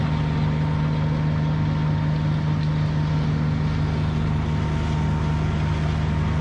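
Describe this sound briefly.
Irus Deltrak 2.5 tracked slope mower running steadily, its engine and front mulcher working through tall grass. A steady low hum with a fainter even whine above it, holding constant throughout.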